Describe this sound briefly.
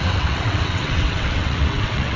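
Steady jet engine noise from a large airliner rolling out just after touchdown, mixed with road traffic.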